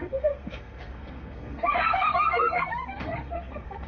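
A person laughing in a short, high-pitched, rapidly pulsing burst about halfway through.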